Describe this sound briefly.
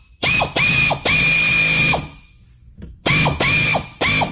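Power tool spinning a nut down a leaf spring pack's center pin, with a high motor whine.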